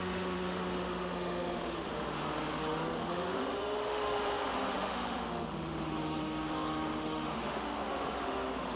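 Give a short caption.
Hoverguard 700 hovercraft's engine and rear ducted fan running.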